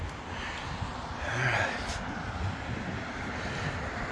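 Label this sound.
outdoor ambience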